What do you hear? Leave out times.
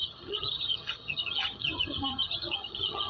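Baby chicks peeping in a constant stream of short, high chirps, with a brooding hen's soft low clucks now and then.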